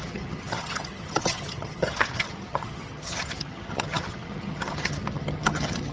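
Salad tongs tossing lettuce coated in a creamy dressing in a bowl: irregular crisp clicks and crinkling of leaves and tongs.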